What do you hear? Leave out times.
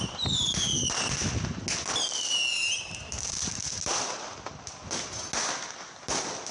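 Fireworks and firecrackers going off: many sharp bangs and cracks, and a run of high whistles that each fall in pitch, over a low rumble.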